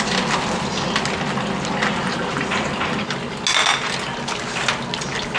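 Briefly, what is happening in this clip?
Ramen-kitchen work: bowls, ladles and utensils clinking and knocking now and then, about six sharp strikes with a short ring, over a steady low hum.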